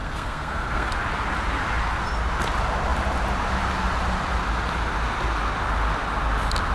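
Steady outdoor city ambience: a low rumble and hiss of road traffic, with a few faint clicks.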